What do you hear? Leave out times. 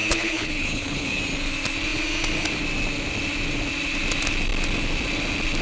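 FPV quadcopter's motors and propellers buzzing at a steady low-throttle hover, the pitch wavering with small throttle corrections.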